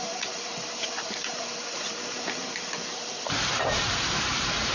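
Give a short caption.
Stir-fry vegetables sizzling faintly in a nonstick frying pan, with about four sharp clicks of a wooden spatula against the pan.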